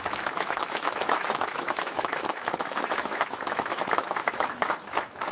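Audience applauding: many hands clapping steadily in a hall.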